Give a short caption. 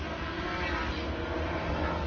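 Several racing superbike engines at high revs on the circuit, pitch rising and dropping through gear changes, the sound growing steadily louder as the bikes approach.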